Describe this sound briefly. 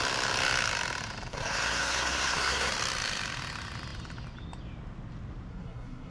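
Rapala electric fillet knife running as it cuts a fillet from a sheepshead along its heavy rib cage.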